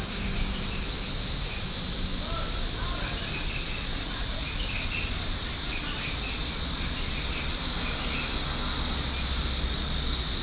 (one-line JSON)
{"title": "舊社公園, Zhongli Dist., Taoyuan City - Small park", "date": "2017-07-28 07:53:00", "description": "in the Park, Cicada cry, birds sound, traffic sound, ambulance", "latitude": "24.95", "longitude": "121.22", "altitude": "135", "timezone": "Asia/Taipei"}